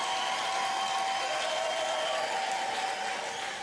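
A congregation clapping and applauding, with a few faint steady tones held beneath it that fade out about three seconds in.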